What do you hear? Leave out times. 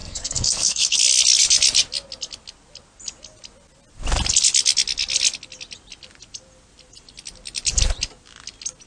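A small songbird singing.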